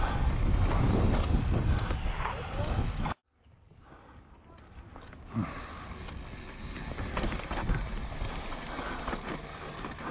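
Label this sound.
mountain bike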